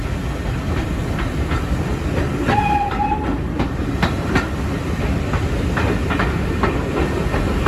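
Train running along the track: a steady low rumble with irregular knocks of the wheels over the rails, and a short high squeal about two seconds in.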